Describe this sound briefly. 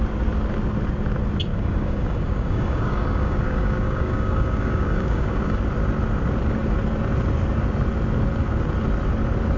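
Yamaha R15 V4 motorcycle's single-cylinder engine running at a steady cruising speed, its even note held under a heavy rush of wind and road noise.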